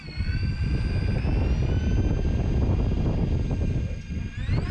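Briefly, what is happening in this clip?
DJI FPV drone's electric motors and propellers whining.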